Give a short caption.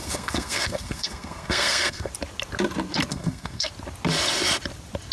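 A pig eating wet, milk-soaked fermented grain from a feed tub: irregular wet smacking, slurping and chewing.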